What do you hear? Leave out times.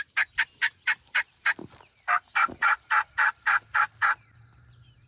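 Turkey calling done by mouth with cupped hands.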